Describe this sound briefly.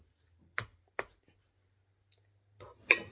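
A serving spoon knocking against the dishes as rice is scooped and shaken off onto a plate.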